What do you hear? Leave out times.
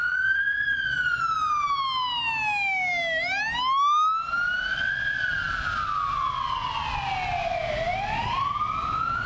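Siren on a fire-department pickup truck sounding a wail.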